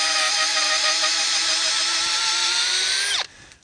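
Cordless drill running steadily in reverse, backing a long auger bit out of a freshly drilled hole in a tree trunk; its motor whine wavers slightly, then drops in pitch and stops about three seconds in.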